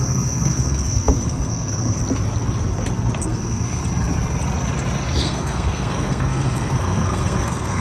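A boat engine idling: a steady low rumble, with a thin constant high-pitched tone above it and a few light knocks, the sharpest about a second in.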